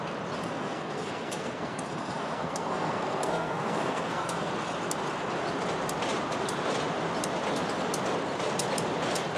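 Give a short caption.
Freight cars of a short train rolling across a steel railway bridge.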